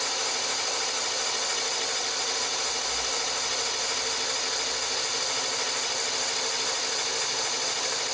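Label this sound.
window motor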